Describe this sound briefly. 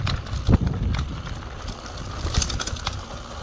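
Mountain bike descending a rocky dirt trail.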